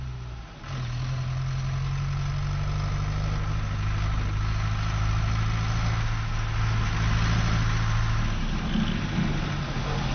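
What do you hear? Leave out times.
Deutz-Fahr DX 3.65 tractor's air-cooled Deutz diesel engine running, heard from inside the cab.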